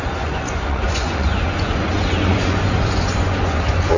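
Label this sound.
train horn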